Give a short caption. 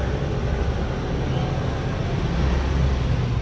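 Steady roadside traffic noise from passing cars and scooters, with a low rumble throughout.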